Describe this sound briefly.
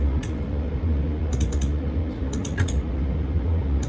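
Computer mouse clicking: scattered single clicks and quick pairs, like double-clicks, over a low steady hum.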